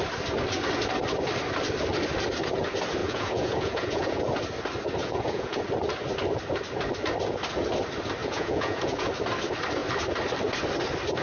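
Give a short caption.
Steam train running along, the steady rumble and clatter of the carriage heard from its window.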